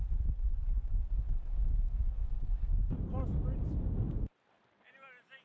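Heavy wind buffeting on the microphone, a deep, loud rumble that cuts off suddenly about four seconds in.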